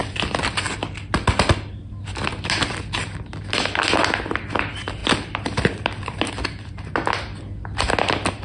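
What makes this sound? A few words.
plastic packaging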